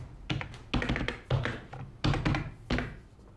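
Heavy-handed typing on a computer keyboard: hard keystrokes in quick bursts with short gaps between them.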